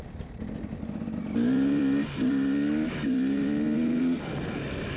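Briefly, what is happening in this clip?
Enduro dirt bike engines revving hard and working up through the gears. Each run climbs in pitch and drops at the shifts, several times over.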